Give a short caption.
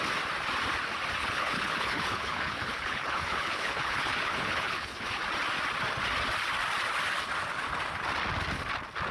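Wind rushing over the microphone of a moving motorcycle, a steady noisy rush with gusts and no clear engine note. It starts and cuts off abruptly.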